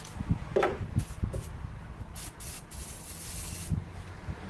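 Aerosol rust remover hissing from a spray can in several short squirts, then one longer spray about three seconds in, onto a seized screw. A brief sharp knock just under a second in and a few light handling knocks.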